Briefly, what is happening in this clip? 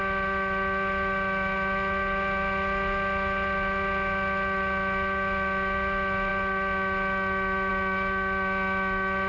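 Electric motor and propeller of a Dynam Hawk Sky RC plane whining steadily at constant throttle in flight, picked up by its onboard camera, with wind rush on the microphone underneath.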